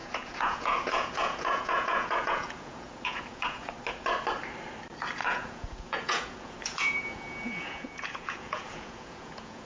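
A knife cutting cake in a metal baking pan, the blade knocking against the pan in a quick run of strokes for about three seconds. Then come a few scattered clicks and scrapes as a metal spatula works a piece loose from the pan.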